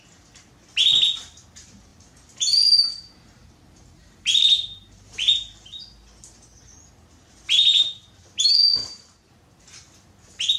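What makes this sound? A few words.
canary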